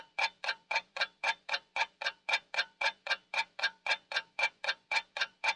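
Old mechanical table clock ticking fast and loudly, about four ticks a second, each tick with a short metallic ring.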